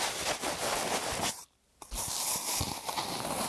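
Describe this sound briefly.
Kinetic sand being pressed, scooped and scraped with a white plastic cylinder.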